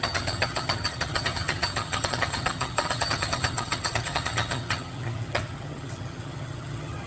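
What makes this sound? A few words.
boat engine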